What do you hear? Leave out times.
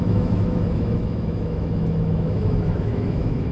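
Mercedes-Benz Citaro C2 Ü Hybrid city bus's diesel engine idling steadily with the bus at a standstill, heard from inside the passenger cabin.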